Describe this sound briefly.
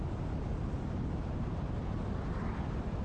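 Steady wind and road noise of a car driving along a highway at speed, with wind buffeting the microphone.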